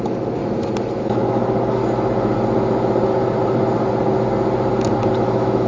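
June Oven countertop oven running while it preheats: a steady appliance hum, a little louder from about a second in, with a couple of faint clicks.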